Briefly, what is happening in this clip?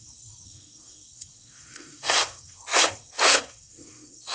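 Cordless drill driving a screw through a door striker plate into the wooden door jamb.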